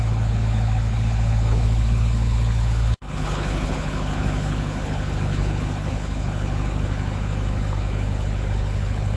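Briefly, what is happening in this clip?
Diesel engine of an ACE mobile crane running steadily close by, its low hum swelling slightly.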